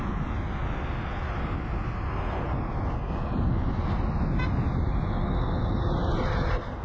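Steady rumbling road noise from a moving vehicle, engine and tyres on the road, with a brief dip in level near the end.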